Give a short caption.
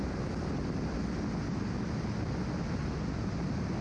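Steady wind rush on a camera mounted under the wing of a single-engine light aircraft in flight, with the engine and propeller mixed into a constant low drone.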